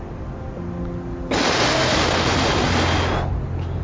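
A man letting out one long breath through the mouth, about two seconds long, starting about one and a half seconds in and fading away. It is the release of the held recovery breath after a round of Wim Hof breathing.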